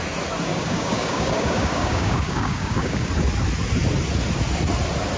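Sea waves washing onto a sandy beach, with wind buffeting the microphone in a heavy low rumble.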